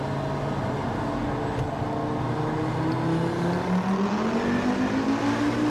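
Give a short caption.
Stage-2 tuned Audi RS3 8P's 2.5-litre TFSI turbocharged inline five-cylinder, heard from inside the cabin under acceleration.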